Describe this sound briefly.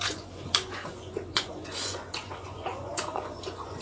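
Close-miked eating: people chewing and biting into food, with scattered sharp crunches and mouth clicks.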